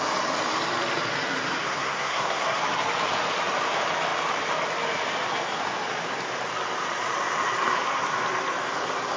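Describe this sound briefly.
Model railway trains running round the layout's track, a continuous mechanical rattle and whirr of small wheels and motors on metal rail.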